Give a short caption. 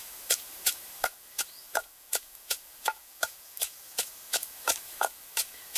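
Wooden pestle pounding red chilies in a wooden mortar.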